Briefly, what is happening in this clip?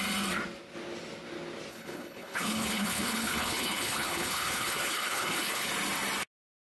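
Stepper motor driving a ball-screw X-slide loaded with 4 kg at a 75 mm/s feed: a steady mechanical whirr as the carriage runs along the screw.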